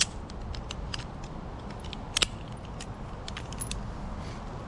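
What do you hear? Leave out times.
Chainsaw running loud.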